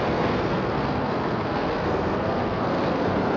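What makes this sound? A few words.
wind noise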